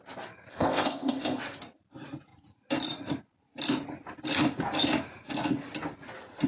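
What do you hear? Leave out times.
Plastic windshield cowl panel of a 2022 Ford Maverick being pressed down by hand, its retaining clips snapping into place.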